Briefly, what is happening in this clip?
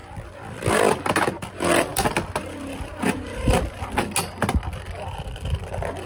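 Two Beyblade Burst spinning tops whirring and scraping around a plastic Beyblade stadium, with repeated sharp clacks as they collide.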